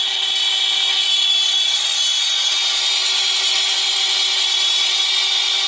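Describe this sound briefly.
Bosch Colt palm router running at high speed on a CNC machine, its bit milling bamboo: a steady high whine over a cutting hiss.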